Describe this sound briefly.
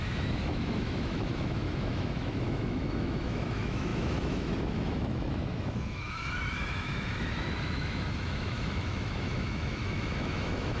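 Onboard sound of a 1/8-scale brushless electric RC car running on a 6S LiPo at speed on asphalt.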